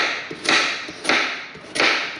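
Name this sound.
knife chopping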